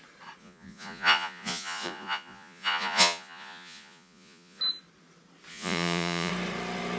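A metal fork clicking and scraping against a mussel shell and a plate several times while the baked mussel is pried loose. About five and a half seconds in, a steady machine hum with a whirring noise starts and runs to the end, louder than the clicks.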